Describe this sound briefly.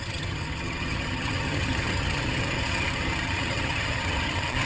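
Car driving on an ice track, heard from a camera mounted outside the car.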